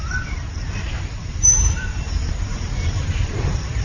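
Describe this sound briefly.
Field ambience: insects trilling steadily at a high pitch, with scattered short bird chirps and a low rumble of wind.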